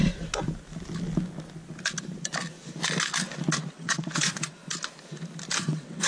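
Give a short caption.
M4 carbine fired in single shots: scattered shots with pauses between them.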